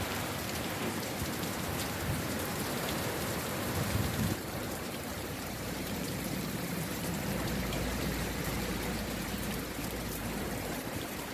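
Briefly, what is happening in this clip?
A tropical storm's heavy rain and gusting wind, a steady dense hiss with low rumbling gusts swelling now and then.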